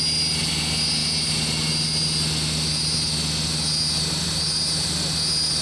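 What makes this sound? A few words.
insects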